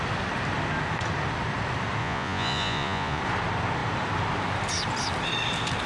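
Steady outdoor background hiss with two brief high-pitched chirps, about two and a half and five and a half seconds in, and a few short crackles of dry leaves just before the second chirp.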